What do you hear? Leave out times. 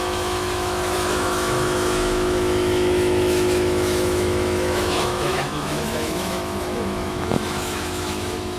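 Small electric diaphragm water pump running steadily with a constant hum, with water spraying from the hose onto a scooter.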